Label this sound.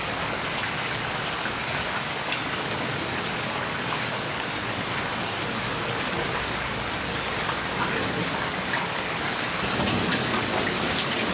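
rain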